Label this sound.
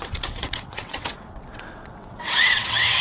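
RC car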